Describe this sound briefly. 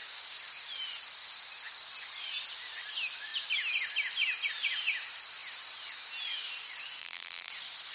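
Forest ambience of birdsong over a steady high-pitched insect drone: scattered short chirps and several fast trills of rapidly repeated notes.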